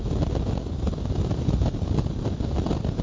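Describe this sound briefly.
Wind buffeting the microphone in a steady low rumble, over the hiss of breaking surf.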